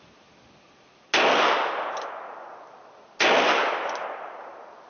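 Two shots from a North American Arms Companion .22 cap-and-ball black-powder mini revolver, about two seconds apart. Each is a sharp crack that fades away over a couple of seconds, with a faint echo coming back shortly after.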